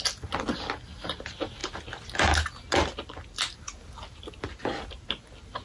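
Close-miked chewing and crunching of food: soft mouth clicks throughout, with a few louder crunching bites about two, two and a half and three seconds in.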